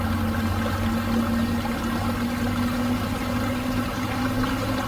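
Embraer 175's twin turbofan engines running as the jet moves along the runway: a steady rushing jet noise with a low, even hum underneath.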